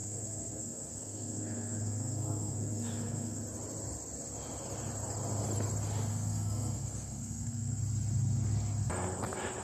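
Steady high-pitched chorus of field insects. A low, steady rumble lies underneath and stops about a second before the end.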